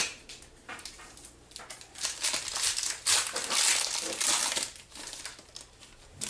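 A trading-card pack wrapper crinkling as it is torn open and the cards are handled, with irregular crackling that is busiest through the middle.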